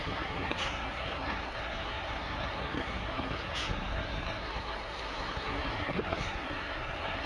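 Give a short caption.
Heavy roll-off dumpster truck's diesel engine running as the loaded truck pulls slowly away.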